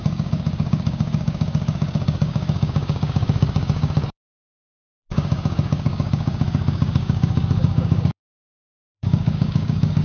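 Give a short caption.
Motorcycle engine idling steadily with a fast, even pulse.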